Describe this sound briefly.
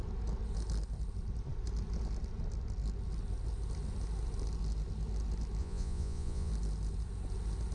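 Heavy wind rush and buffeting on a GoPro's microphone carried on a racing bicycle at speed, with a steady light rattling and ticking from the bike and road running through it.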